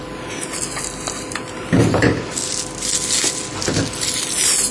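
Crinkling of a plastic bag and light handling noise as a plastic-wrapped wristwatch is lifted out of its presentation box, with a brief soft knock about two seconds in.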